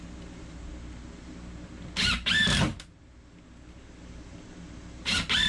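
Cordless drill driving wood screws down into a wooden frame: two runs with a high motor whine, about three seconds apart, each a short blip followed by a run of about half a second.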